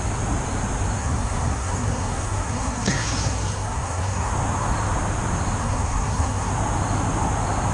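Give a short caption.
Three sharp wooden knocks as thrown kubb batons land among the wooden kubb blocks on the lawn.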